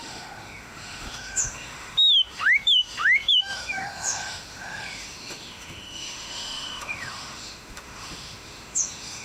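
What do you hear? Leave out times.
Male common iora singing.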